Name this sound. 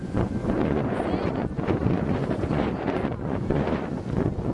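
wind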